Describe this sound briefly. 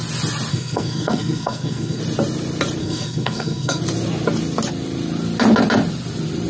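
Wooden spatula stirring and scraping sliced fish cake and vegetables around a metal wok.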